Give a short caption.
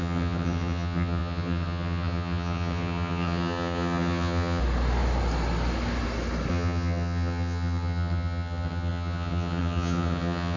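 Hyundai R170W-7A wheeled excavator's diesel engine running while the boom lifts and the upper structure swings, the engine note going up and down with the hydraulic load in louder stretches.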